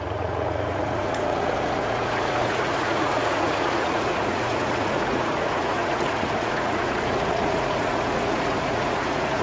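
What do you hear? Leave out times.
Side-by-side UTV driving through a shallow river: its engine runs steadily under a constant rush and splash of water thrown up by the front tyre.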